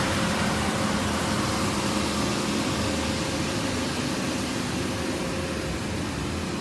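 Electric inflatable blower running steadily, a rush of air with a faint steady hum as it keeps the slide inflated. It grows slightly quieter toward the end.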